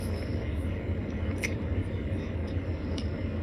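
Chewing a mouthful of starch, with a few small sharp crunches or clicks, the loudest about one and a half seconds in, over a steady low hum.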